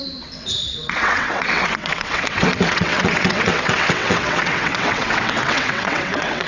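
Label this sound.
applause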